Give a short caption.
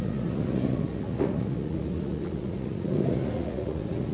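Subaru Impreza WRX's turbocharged flat-four engine running at low revs shortly after a cold start, as the car reverses out and pulls away.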